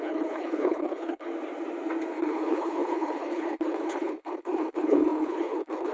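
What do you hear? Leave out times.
JCB backhoe loader's diesel engine running steadily under load as it digs and loads soil, with a few sharp knocks and clatters from the bucket and dirt.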